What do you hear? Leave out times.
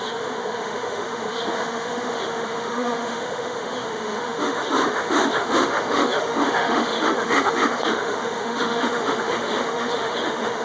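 Honeybees from an opened hive buzzing steadily in the air around the comb. Scattered knocks and clatter sound over the buzz.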